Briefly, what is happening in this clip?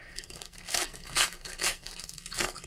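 Foil wrapper of a baseball card pack being torn open and crinkled: a run of short rips.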